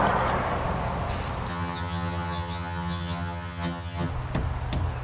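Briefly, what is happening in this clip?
A seal puller scraping and prying at the old axle seal inside a Jeep Dana 35 rear axle tube.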